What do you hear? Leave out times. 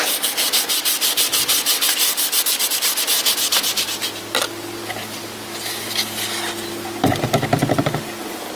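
A cloth rag rubbing and wiping over a wooden cleaver handle, with crinkling and scuffing as the rag is folded and handled.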